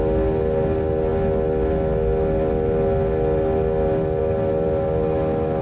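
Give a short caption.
McDonnell Douglas MD-90's rear-mounted IAE V2500 turbofans at takeoff thrust, heard from an aft cabin seat: a loud, steady, multi-tone engine buzz. Low rumble from the takeoff roll thins out after liftoff.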